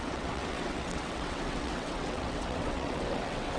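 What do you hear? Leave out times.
Steady rushing noise aboard a river cruise ship under way, the sound of its passage through the water and air.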